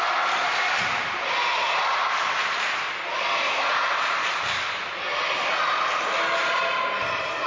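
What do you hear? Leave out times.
Volleyball match play in a large echoing sports hall: repeated ball strikes and thuds over continuous shouting and chatter from players and spectators.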